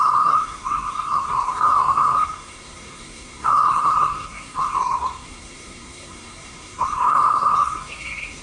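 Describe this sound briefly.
Zebra dove (perkutut) singing: a run of short, trilled coos at a steady pitch, one after another.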